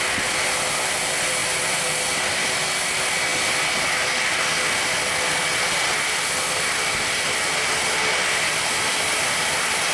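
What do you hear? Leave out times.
Boeing 777 twin jet engines at takeoff power during the takeoff roll. The jet noise is loud and steady, with a thin high whine running through it.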